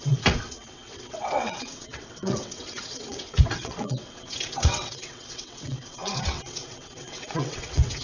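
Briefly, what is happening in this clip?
Shower water running into a bathtub.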